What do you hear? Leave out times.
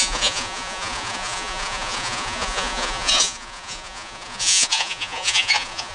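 Kitchen knife and utensils knocking and clinking against a plastic cutting board and dishes while chicken is cut and salted.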